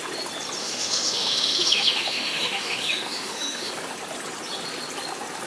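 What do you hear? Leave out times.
Birdsong over a steady rush of flowing water.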